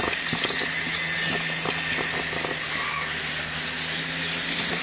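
Hands packing fresh dill and herbs down into a large glass jar: a knock about half a second in, then light ticks and rustling, over a steady hum.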